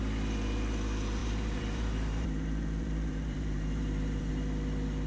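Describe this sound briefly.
Kubota B2601 compact tractor's three-cylinder diesel engine running steadily while its front loader and grapple handle a log.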